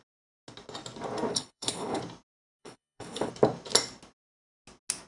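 Rummaging for a tool to point with: small objects rustled and knocked about in several irregular bursts, ending in two sharp clicks near the end.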